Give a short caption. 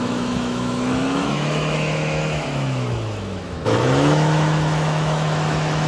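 Off-road 4x4's engine revving hard while the vehicle is stuck in sand during a winch recovery. The revs rise and fall.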